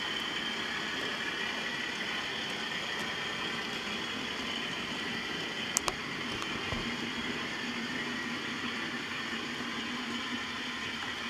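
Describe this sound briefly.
DCC sound-fitted model diesel locomotive running with a train of tank wagons: the decoder's diesel engine sound from its small onboard speaker, mixed with wheels running on the track.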